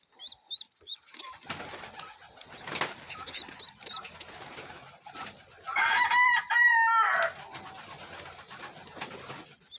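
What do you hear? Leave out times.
Pigeon squab squeaking.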